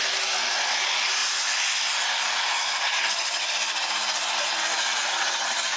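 Light pro stock pulling tractor's turbocharged diesel engine running flat out under load as it drags the pulling sled, a loud steady sound with a faint wavering engine tone underneath.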